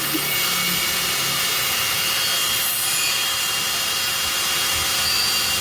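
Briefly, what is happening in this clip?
Caowang CW1336 wall chaser with a 125 mm abrasive cut-off disc, grinding through steel with a steady motor whine under a harsh, hissing cut. It starts abruptly and runs on without a break. The machine's low blade speed makes more friction, so the cut goes slowly and not cleanly.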